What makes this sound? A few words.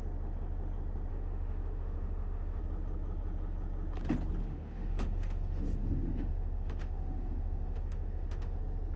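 diesel engine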